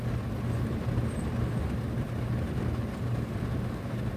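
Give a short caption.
Steady rush of air at a register of a Miller packaged air conditioner, with a low hum from its blower.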